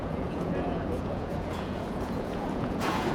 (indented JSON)
{
  "title": "Poznan, Jerzyce district, near Theater Bridge - trams and protesters",
  "date": "2012-11-15 17:54:00",
  "description": "sounds of passing trams, people going in all directions and a few words protesting against price increase of public transportation tickets",
  "latitude": "52.41",
  "longitude": "16.91",
  "altitude": "78",
  "timezone": "Europe/Warsaw"
}